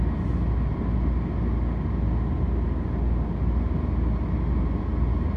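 Steady low room hum with a faint thin tone in it. Faint strokes of a felt-tip marker on a whiteboard can be heard as numbers are written.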